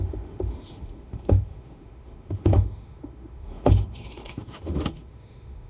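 Propane regulator being twisted and pushed into the fuel inlet of a Coleman Fold N Go two-burner stove: an irregular string of sharp clicks and knocks, the loudest a little past two, three and a half and just under four seconds in.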